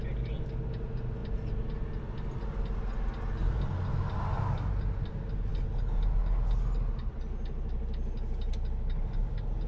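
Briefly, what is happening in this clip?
Semi-truck diesel engine running under way, heard inside the cab as a steady deep drone.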